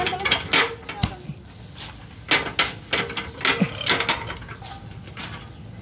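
Irregular sharp clicks and light metallic clanks, about ten spread over several seconds.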